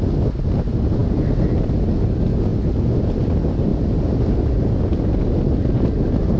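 Wind buffeting the camera's microphone in an open-top car at road speed: a steady, loud low rumble.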